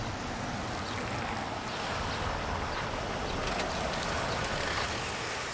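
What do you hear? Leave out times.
Steady rushing outdoor noise.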